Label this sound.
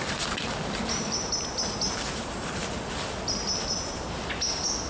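songbird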